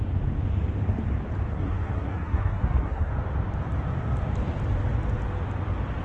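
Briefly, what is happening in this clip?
Steady outdoor rumble with no breaks: wind buffeting the microphone mixed with highway traffic, over the rush of a shallow stream.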